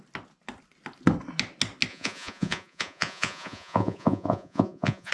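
Crepe batter being beaten by hand in a glass bowl: a utensil knocks and taps against the glass in a quick run of strokes, about three a second.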